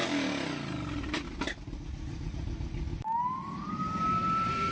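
A big touring cruiser motorcycle's engine runs with its revs falling back, with two sharp clicks. After a cut about three seconds in, a police car's siren starts, rising in pitch and then holding one steady note.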